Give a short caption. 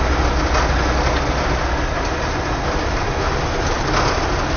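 Truck engine running steadily at highway speed, heard inside the cab, with a low drone under constant road and wind noise.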